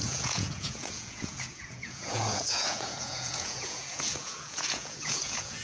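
Footsteps on dry, gritty ground with rustling handling noise, and one sharp click about a second in.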